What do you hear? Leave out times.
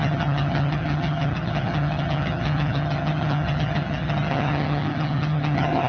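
Vespa two-stroke engine with a Pinasco 177 cylinder kit and lightened flywheel, running steadily just after firing for the first time.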